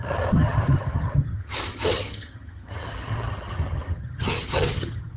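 A woman doing a double-inhale breathing exercise: a long exhale through pursed lips, then two quick sniffing inhales through the nose followed by another long exhale, and two more quick sniffs near the end.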